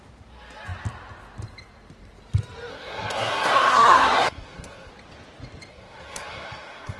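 Badminton match sound: a few sharp racket hits on the shuttlecock and light footwork on the court. About two seconds in, crowd noise swells, with a brief squeal like a shoe on the court floor, and the noise cuts off abruptly about four seconds in.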